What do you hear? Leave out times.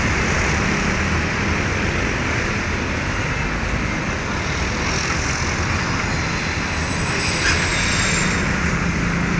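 Diesel engine of an ALS coach bus idling steadily, running normally again after air in its fuel line, left by a fuel filter change, was bled out.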